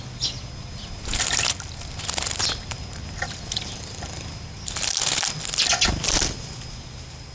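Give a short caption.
Great tit bathing in a shallow bird bath, fluttering its wings in the water: four short bursts of splashing.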